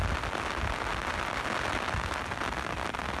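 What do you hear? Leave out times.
Steady rain falling, an even hiss.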